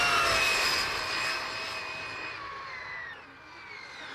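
Arrma Mojave 6S BLX 1/7 RC truck's brushless motor and drivetrain screaming by at full speed, a high whine over tyre hiss. The whine falls in pitch and fades as the truck moves away.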